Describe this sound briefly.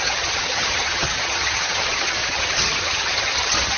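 Steady rush of water, with irregular sharp taps and clicks scattered through it.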